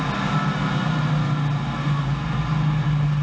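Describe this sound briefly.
Chevrolet Camaro race car's V8 engine heard from inside the cabin, its revs rising and falling repeatedly under acceleration and lifts.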